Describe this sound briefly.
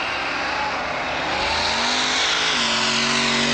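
Off-road vehicles racing side by side in a snow drag race, engines at hard throttle.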